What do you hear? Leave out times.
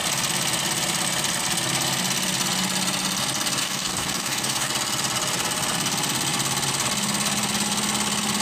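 Small 1954 Fleischmann 125/2 toy steam engine running under steam, a steady mechanical clatter with hissing.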